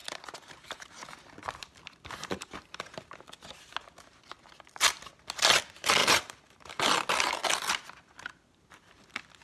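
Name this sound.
food wrapper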